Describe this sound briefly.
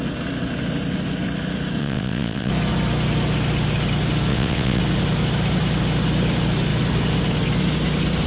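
Lucas portable swing-blade sawmill: its petrol engine drives the circular blade through a blackbutt hardwood log with a loud, steady whine.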